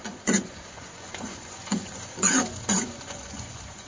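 A metal ladle scraping and knocking against an iron kadhai as onions and spices are stirred while frying in mustard oil, over a steady low sizzle. There are several scrapes, the loudest a little past halfway.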